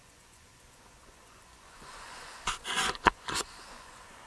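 Handling noise on a camcorder's built-in microphone as the camera is picked up and moved: a soft rustle builds, then a quick run of knocks and clicks about two and a half seconds in, the loudest about half a second later.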